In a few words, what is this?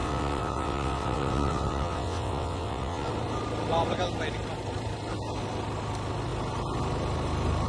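vehicle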